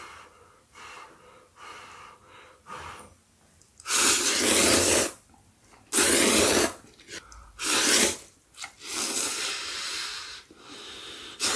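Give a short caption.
A person slurping hot instant ramen noodles: a run of loud, noisy slurps one after another.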